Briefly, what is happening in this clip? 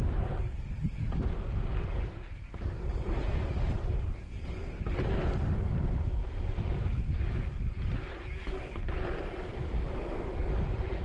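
Wind buffeting the microphone of a camera carried fast along an asphalt pumptrack, over a rolling rumble of wheels on the tarmac.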